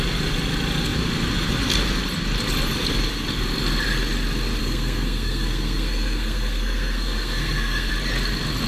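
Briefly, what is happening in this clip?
Go-kart engine running continuously at racing speed, heard from a camera mounted on the kart, with a few brief knocks.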